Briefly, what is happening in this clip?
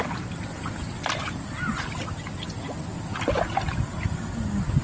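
Hands groping and sloshing in a shallow muddy puddle, with scattered small splashes and drips.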